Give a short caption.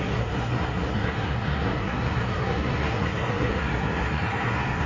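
Large diesel engines of heavy equipment running steadily, a low rumble with a faint steady whine over it.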